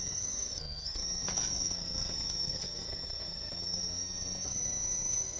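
Ford Sierra RS Cosworth's turbocharged 2.0-litre four-cylinder engine under way at rally speed, heard from inside the cabin, with a steady high whine over the engine note that dips briefly about half a second in and recovers. A couple of sharp knocks about one and a half seconds in.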